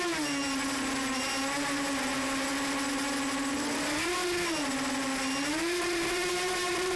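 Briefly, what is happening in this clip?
Walkera Runner 250 quadcopter's brushless motors and propellers making a steady buzzing whine. Its pitch swings up and down with the throttle, with several surges.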